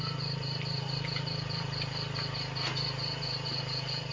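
Night crickets chirping in an even pulsing rhythm, about four pulses a second, over a steady low hum.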